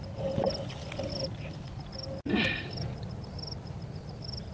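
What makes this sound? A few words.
insect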